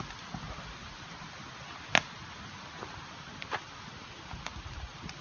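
Wood campfire crackling: scattered sharp pops over a steady hiss, the loudest about two seconds in.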